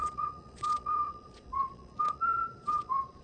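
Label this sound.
whistling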